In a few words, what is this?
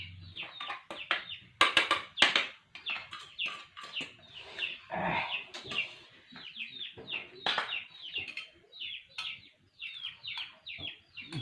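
chicken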